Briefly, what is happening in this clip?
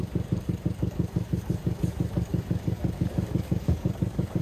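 A sailing yacht's small inboard engine running at a steady low speed, heard loudly through the open cockpit floor hatch, with an even, regular beat.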